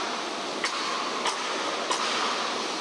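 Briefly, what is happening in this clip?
Steady hiss of falling rain.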